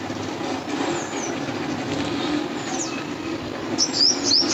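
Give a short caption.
A small bird chirping: a few scattered short falling chirps.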